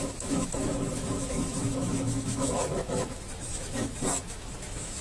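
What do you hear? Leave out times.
Pen scribbling on paper: a quick run of short rubbing strokes as dense loops and hatching are drawn.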